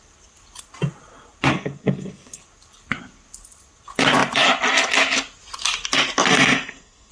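Lock plug being slid out of its brass cylinder with a follower: a few separate small metal clicks, then a busier stretch of clicking and scraping through the second half.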